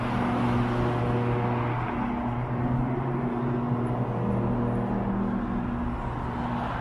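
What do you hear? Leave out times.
Road traffic on a city street.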